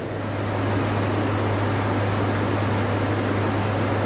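Steady engine and airflow noise of an aircraft in flight, heard from aboard the refueling aircraft. It is a rushing drone, with a low steady hum that sets in just after the start.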